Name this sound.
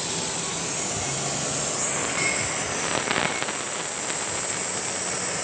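plasma cutter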